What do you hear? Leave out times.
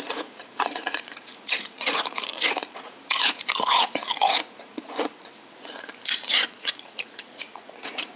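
Close-up chewing of soft, snow-like shaved ice.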